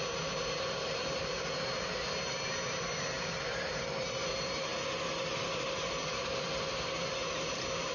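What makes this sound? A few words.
carpet extractor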